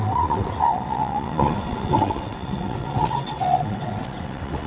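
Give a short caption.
RET Citadis low-floor tram passing close by and pulling away, its running gear rumbling with a wavering squeal from the wheels on the curved track.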